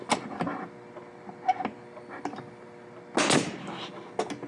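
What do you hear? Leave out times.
Pneumatic nail gun firing 2-inch nails into glued MDF jig parts.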